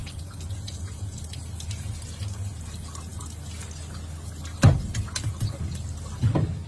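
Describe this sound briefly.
Tap water running and splashing onto a cutting board and a fish being rinsed and cleaned by hand, over a steady low hum.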